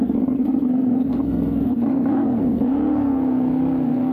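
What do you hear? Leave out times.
Exhaust note of a CFMOTO 450SR's parallel-twin engine, picked up close to the muffler as the bike is ridden. The revs climb and drop back several times.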